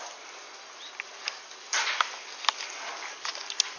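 Hands squishing and kneading raw beef-mince meatball mixture in a bowl: soft, irregular squelches and small clicks, the strongest about two seconds in.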